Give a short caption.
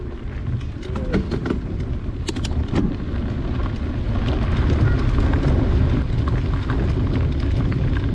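Wind rumbling on the microphone of a camera on a moving mountain bike, with tyres rolling over a dirt trail.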